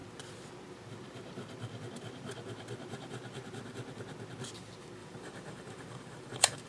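Uni-ball Signo gel pen drawing along the edge of a paper strip, a faint scratching. A single sharp click comes about six and a half seconds in, followed by a short hiss.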